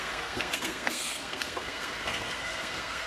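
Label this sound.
bottling machine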